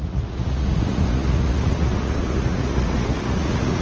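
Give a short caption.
Surf washing over a rocky shore, with wind rumbling on the microphone.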